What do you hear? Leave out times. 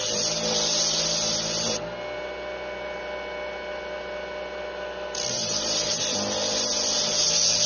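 Small electric disc sander with a 120-grit sanding disc: a few light clicks as the disc is fitted.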